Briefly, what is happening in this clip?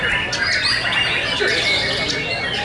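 White-rumped shamas singing: many quick rising and falling whistled phrases from several birds overlapping without a pause.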